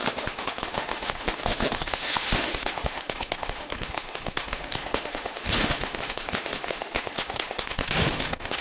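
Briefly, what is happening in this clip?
Fireworks display.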